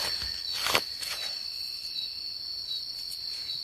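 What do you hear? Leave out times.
Crickets trilling steadily, one high continuous tone with small regular pulses.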